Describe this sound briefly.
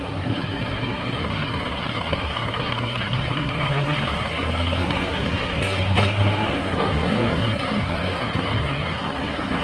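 Road traffic: the steady rumble of vehicles running and passing.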